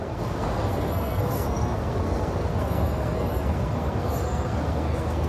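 City street traffic noise: a steady hum of passing traffic, with a large vehicle's engine droning low that grows stronger about one and a half seconds in and holds.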